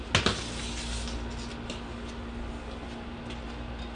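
Steady low background hum with a faint constant tone, and one brief sharp noise about half a second in.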